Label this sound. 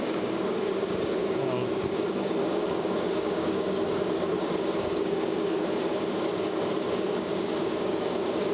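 band saw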